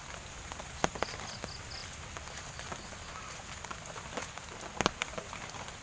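Light rain: a faint steady patter with scattered sharp drops tapping at irregular intervals. About a second in, four short high chirps follow one another quickly.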